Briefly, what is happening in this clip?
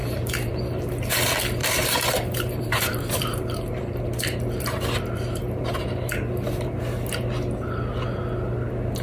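Close-miked chewing and biting of a burrito and tortilla chips, with scattered sharp crunches.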